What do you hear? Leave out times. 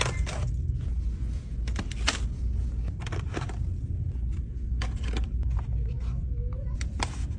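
Plastic toiletry jars and packs being picked up, handled and set into a plastic shopping basket: irregular clicks, taps and knocks.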